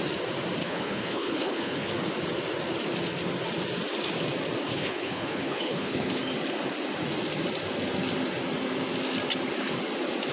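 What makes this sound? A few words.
ambient noise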